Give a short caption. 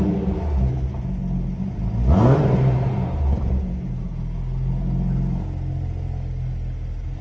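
BMW Z4 G29's 2.0-litre four-cylinder idling and being revved through an exhaust fitted with a Guerrilla Bypass cut-out valve and a mid-muffler delete.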